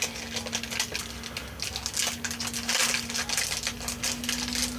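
Rustling and crinkling of packaging with scattered small clicks as items are handled in and out of a cardboard box, one sharper click about two and a half seconds in. A steady low hum runs underneath and grows louder in the second half.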